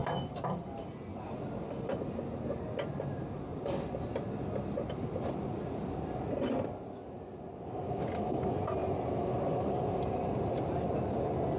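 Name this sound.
clutch repair tools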